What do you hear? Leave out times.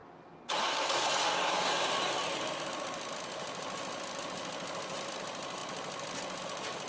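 Two faint clicks.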